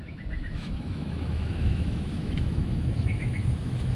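Open-air ambience: a steady low rumble, with short high bird chirps in two brief runs, near the start and again about three seconds in.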